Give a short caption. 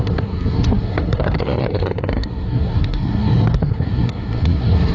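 Fireworks display at full barrage: a rapid, unbroken run of shell bursts and crackling.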